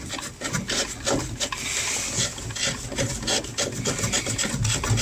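Plastic diverter valve motor head on a Vaillant ecoTec boiler being twisted and worked by hand to pull it off the valve, with irregular scraping, rubbing and small clicks.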